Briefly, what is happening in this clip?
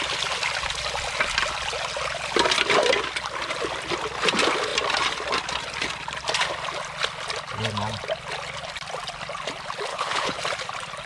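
Hands sloshing and splashing in shallow muddy paddy water while groping for snails, with trickling and dripping water and many small wet clicks that swell and fade.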